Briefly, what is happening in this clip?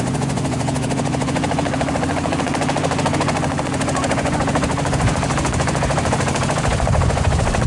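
Light two-bladed helicopter running on the ground and lifting off.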